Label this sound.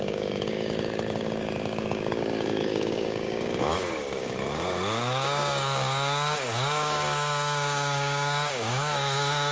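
chainsaw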